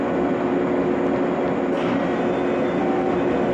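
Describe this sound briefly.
JR West 227 series 'Red Wing' electric train standing at the platform with its doors open, its onboard equipment humming steadily with a few low tones.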